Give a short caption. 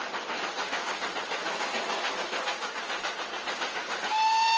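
GWR King class four-cylinder 4-6-0 steam locomotive heard from its footplate running at speed, a steady rush of exhaust and wheel noise with a fast, even pulse.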